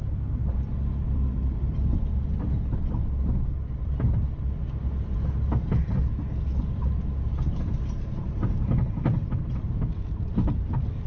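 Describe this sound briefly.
Jeep Cherokee driving slowly while towing a log arch loaded with a black oak log of about 2000 lb. A steady low engine drone runs throughout, with frequent irregular knocks and rattles.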